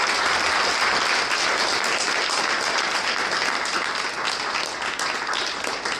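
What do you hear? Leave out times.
Small audience clapping their hands in applause.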